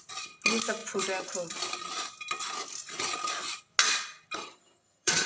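A spatula stirring and scraping dry chickpeas through hot roasting granules in a kadhai, a rattling, gritty scrape in uneven strokes. The stirring pauses twice, around three and a half and four and a half seconds in, then comes back louder near the end.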